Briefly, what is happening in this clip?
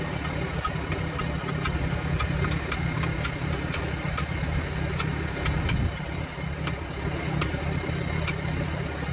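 A steady engine hum, as of an engine idling, with scattered sharp metallic clicks and clinks of steel tire irons against the wheel rim as the bead of a large backhoe tire is pried off by hand.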